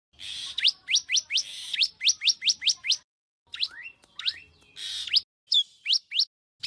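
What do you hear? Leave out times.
Common tailorbird singing.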